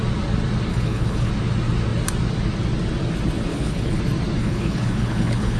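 Steady low background hum with an even hiss, and a single faint click about two seconds in.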